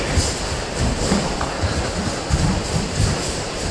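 Bare feet stepping and bouncing on foam dojo mats: soft, low thuds in an irregular rhythm.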